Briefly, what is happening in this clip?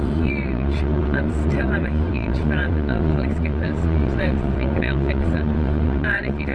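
Steady engine and road noise inside a moving car's cabin, under a woman talking.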